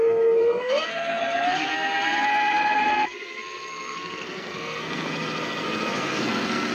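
Large homemade brushless (BLDC) motor driving a propeller, whining as the throttle is raised: the pitch steps up several times, then the sound drops abruptly about three seconds in to a quieter, higher whine that keeps climbing slowly.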